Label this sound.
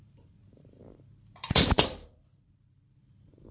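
ultrasonic welder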